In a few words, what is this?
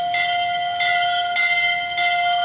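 bell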